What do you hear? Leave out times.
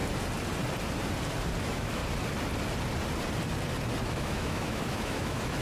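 Steady rain with a constant deep rumble beneath it, typical of a thunderstorm ambience.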